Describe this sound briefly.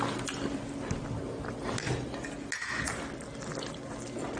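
Close-up eating sounds: wet chewing, lip smacking and crunching of fried chicken, rice and fries, full of short clicks, with a fork now and then scraping and clinking on the plate. A steady low hum runs underneath.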